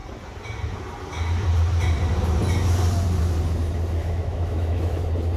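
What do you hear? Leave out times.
Amtrak passenger train passing a station platform.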